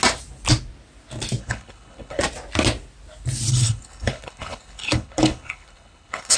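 Tarot cards being shuffled and handled: a string of sharp, irregular clicks and taps with a few short swishes of cards sliding against each other.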